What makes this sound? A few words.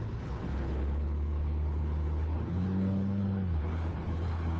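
boat engine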